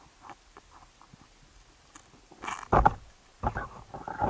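Muffled underwater knocks and thuds: a few faint clicks, then two bursts of heavy bumps a little past halfway, from a diver's hand and camera housing striking seabed rocks while grabbing at an octopus.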